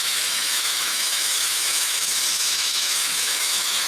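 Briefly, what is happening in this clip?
Badger Anthem 155 airbrush hissing steadily as compressed air and paint spray from its tip.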